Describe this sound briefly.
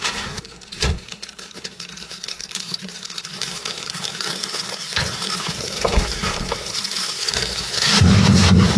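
Wood fire catching in a tent wood stove, crackling and hissing more and more as it gets going.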